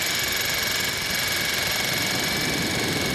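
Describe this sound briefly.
Electric demolition breakers with chisel points hammering sideways into a concrete wall.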